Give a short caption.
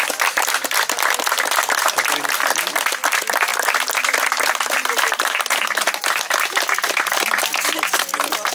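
A crowd of guests applauding: many hands clapping together.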